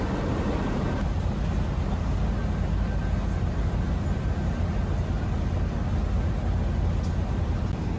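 Steady low rumble and hum inside a Cititrans coach's cabin, from the bus's engine and air conditioning running. A faint high tone and some extra noise drop away about one and a half seconds in.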